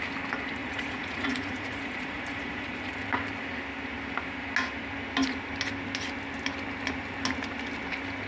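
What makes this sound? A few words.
utensil stirring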